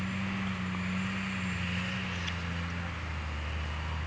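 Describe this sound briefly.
Bomag single-drum roller's diesel engine running, its pitch dipping and rising as it works.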